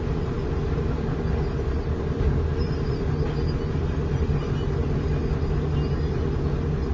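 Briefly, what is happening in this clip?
Komatsu D65 bulldozer's diesel engine running steadily under load as it pushes dirt.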